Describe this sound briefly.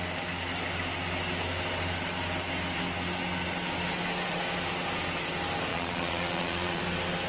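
Fendt 724 Vario tractor's six-cylinder diesel running steadily under load while its front and rear Krone EasyCut disc mowers spin through grass, a steady engine hum over a constant hiss.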